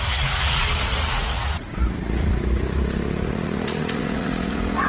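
Street traffic noise, then about two seconds in an abrupt change to a vehicle engine running, its pitch slowly rising as it picks up speed.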